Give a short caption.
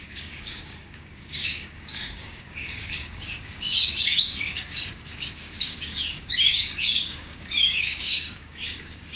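Many small aviary birds chirping and calling, short overlapping chirps coming in irregular clusters.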